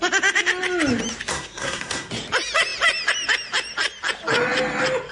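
Laughter: rapid, repeated laughing with short voiced exclamations, the first falling in pitch about a second in.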